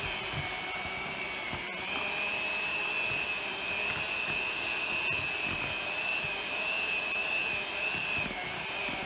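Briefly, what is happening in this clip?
Black & Decker electric hand mixer running steadily, its beaters whisking cake batter in a bowl. The motor's high whine wavers a little in pitch throughout.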